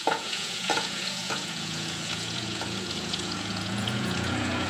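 Crushed garlic, crushed ginger, green chilli, mustard seeds and fennel sizzling in hot oil in a kadai, a steady frying hiss. A metal spoon stirs and clicks against the pan a few times in the first second and a half.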